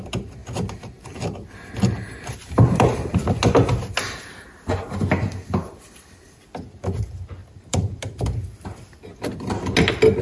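Handling noises from fitting a rubber auger paddle onto a snowblower's steel auger: scattered knocks, rubs and clicks as the paddle is pressed into place and a bolt is pushed through, with a short pause in the middle.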